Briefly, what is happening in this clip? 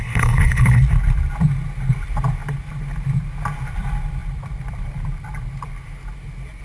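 Wind rumbling on the microphone and water rushing past the hull of a C&C 31 sailboat heeled under sail in a chop.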